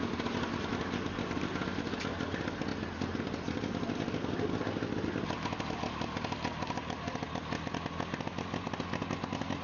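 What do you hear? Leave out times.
Vintage tractor engine running with a steady, rapid knocking of its firing strokes.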